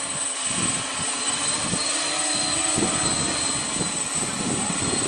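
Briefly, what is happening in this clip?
Heavy X8 coaxial octocopter's eight electric motors and propellers humming as it holds a hover against strong wind, the pitch wavering as the motors correct for gusts. Wind buffets the microphone with an uneven low rumble.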